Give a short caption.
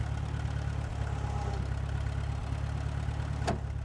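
IH 350 Utility tractor's gasoline engine idling steadily.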